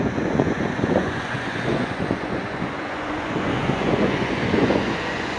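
Steady rush of road traffic with wind buffeting the microphone.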